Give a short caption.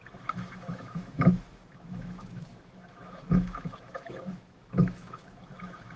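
Small sailboat beating through choppy water: waves slap and splash against the hull.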